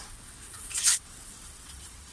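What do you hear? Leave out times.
A small first-aid packet being torn open and handled: faint paper rustling with a few short, sharp crinkles.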